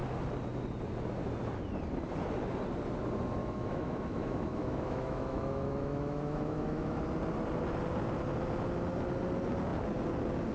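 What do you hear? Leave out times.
Triumph Daytona 675 sports bike's three-cylinder engine pulling away on the move.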